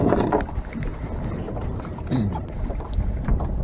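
Wind buffeting the microphone over choppy water lapping against the boat, a steady low rumble, with a brief louder burst right at the start and a few faint handling clicks.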